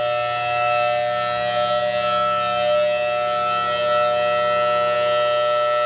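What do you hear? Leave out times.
Federal Signal Thunderbolt 1000T supercharged rotating warning siren sounding a loud, steady two-tone note at full pitch.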